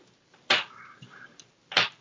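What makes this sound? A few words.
clicks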